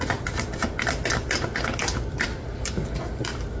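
Tarot cards being shuffled by hand: a quick, irregular run of light clicks and flicks as the cards slip against each other, thinning out near the end.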